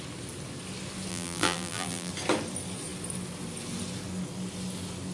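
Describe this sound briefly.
Chopped tomatoes and onions sizzling in hot oil in a non-stick wok while being stirred with a spatula.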